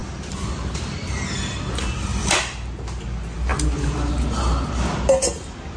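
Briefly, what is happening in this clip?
Metal fork and spoon clinking and scraping on plates during a meal, a few sharp clinks spread through.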